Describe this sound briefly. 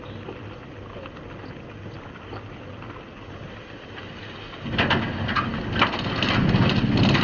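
Car tyres running on a gravel road with steady road noise.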